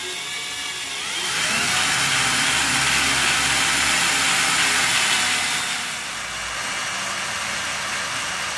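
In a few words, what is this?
RC car motor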